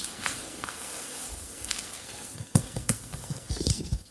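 Footsteps and scuffing on a debris-littered floor: a rustling hiss for the first couple of seconds, then a few sharp knocks and scrapes, bunched together near the end.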